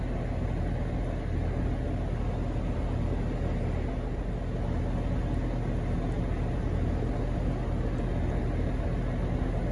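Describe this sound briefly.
A steady mechanical hum.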